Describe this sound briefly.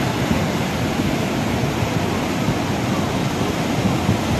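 Muddy floodwater of a river in flash flood rushing and churning past, a loud, steady rush of water.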